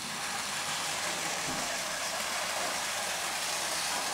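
Graham Farish N gauge 'N' class model locomotive running around set track on a DC supply, a faint steady whir and hiss of its motor and wheels. It grows a little louder over about the first second, then holds even. It is smooth and quiet as it runs in brand new.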